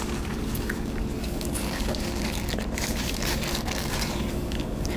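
Paper wrapper of a sushi burrito crinkling as it is handled and picked up, a run of small, irregular crackles.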